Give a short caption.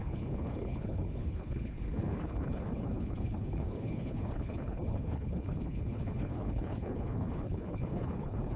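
Small boat's outboard motor running steadily with a thin high whine, mixed with wind buffeting the microphone.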